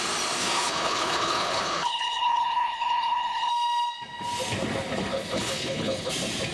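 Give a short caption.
Steam locomotive, an LBSCR Terrier 0-6-0T tank engine, hissing steam steadily.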